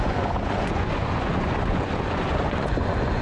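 A vehicle driving: a loud, steady rumble of running and road noise with wind buffeting the microphone.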